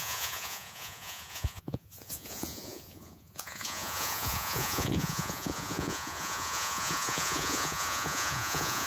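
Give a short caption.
Battery-powered Thomas & Friends TrackMaster toy engines whirring along plastic track.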